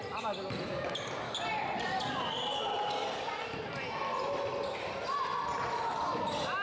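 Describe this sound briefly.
Basketball dribbling and bouncing on a hardwood gym floor, with players and spectators calling out and talking throughout, all echoing in a large gym.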